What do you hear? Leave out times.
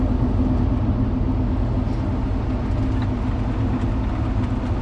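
John Deere 7600 tractor's six-cylinder diesel engine running at a steady speed, heard from inside the cab as the tractor drives slowly along.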